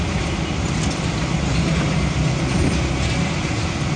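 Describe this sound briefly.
A vehicle driving through slow town traffic, heard from inside the cabin: a steady engine rumble and road noise.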